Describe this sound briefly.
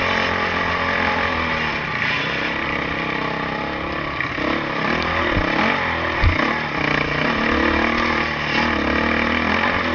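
Dirt bike engine revving up and down over a rough trail.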